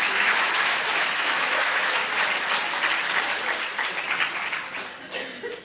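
Theatre audience applauding, a dense spell of clapping that thins out and dies away near the end.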